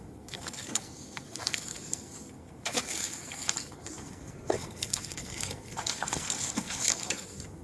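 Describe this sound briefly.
A hooked redfish thrashing at the surface beside a small boat's hull, with water sloshing and irregular sharp splashes.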